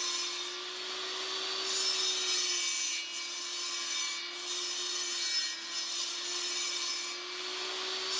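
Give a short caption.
Jobsite table saw running with its blade cutting a 2x4 block as the piece is worked round on a circle-cutting jig.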